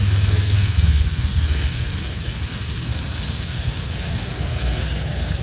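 Burger patties topped with bacon sizzling on a hot Blackstone flat-top griddle: a steady hiss. A low hum drops away about a second in.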